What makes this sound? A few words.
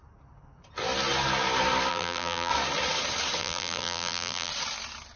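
power tool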